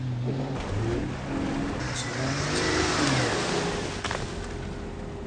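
Jeep Cherokee's engine being driven off-road, revving up and down several times, then settling into a steadier drone in the second half.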